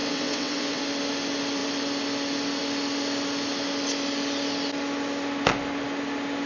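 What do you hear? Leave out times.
TIG welder humming steadily, its water-cooled torch setup running.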